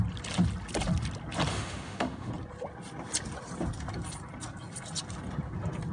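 A hooked jurel (yellowtail) being hauled out of the water and into a small open boat: a splash, then irregular knocks and bumps as the fish and tackle strike the hull, over a steady rumble of wind and water.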